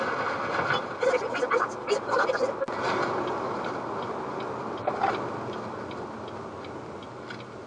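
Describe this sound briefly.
Steady road and engine noise heard from inside a car cabin at highway speed, fairly quiet, with a few faint snatches of talking.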